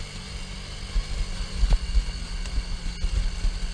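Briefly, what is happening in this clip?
A 180cc Chinese-built quad bike's engine running as it rides over a rough dirt track, with a low rumble and many small jolts.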